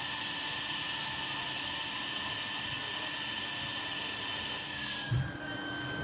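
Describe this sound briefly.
CNC lathe turning brass bar stock: a high spindle whine with a loud hiss of cutting.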